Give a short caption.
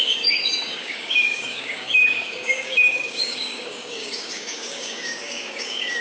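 Outdoor ambience of many small songbirds chirping and singing in overlapping bursts.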